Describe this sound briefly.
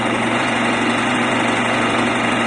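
A steady, unchanging mechanical hum with hiss over it, with no change in pitch or level.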